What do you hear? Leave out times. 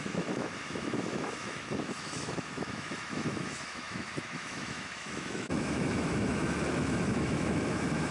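Tractor diesel engines working under load in the field.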